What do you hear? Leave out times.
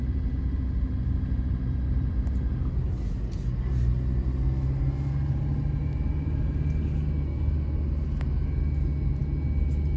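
Car engine and road noise heard from inside a moving car: a steady low rumble.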